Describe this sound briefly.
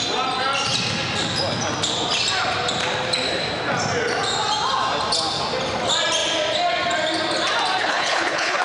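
Basketball being dribbled on a hardwood gym floor during a game, with repeated ball bounces and players' feet, under steady shouting and chatter from players and spectators, all echoing in a large gym hall.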